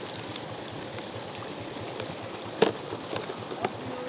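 Steady outdoor background noise with a few faint short clicks near the end.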